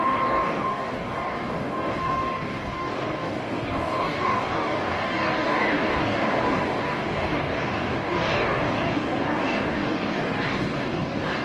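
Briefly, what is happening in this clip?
Airbus A320neo jet engines at takeoff power, a steady roar with a high whine that slowly falls in pitch as the airliner accelerates down the runway and climbs away.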